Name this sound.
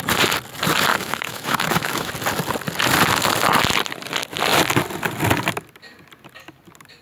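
handling noise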